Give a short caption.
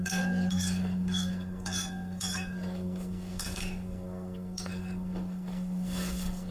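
Metal spoon clinking and scraping against a ceramic bowl of yogurt.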